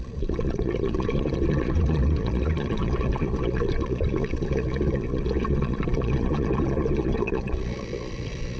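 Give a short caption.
Scuba diver breathing underwater through a regulator.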